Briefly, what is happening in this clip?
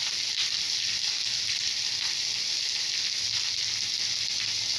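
Red lentil and chickpea-flour fritters shallow-frying in hot oil in a cavity pan: a steady sizzle with many small crackles and pops.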